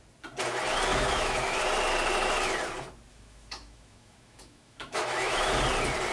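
Bernina sewing machine stitching through denim in two short runs. The motor whine climbs quickly, holds steady for about two seconds and winds down, then starts again about five seconds in.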